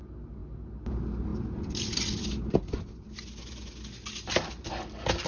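Aluminium foil on a baking tray crinkling and rustling as cauliflower florets are pushed around on it by hand, starting about half a second in, with a few sharp clicks.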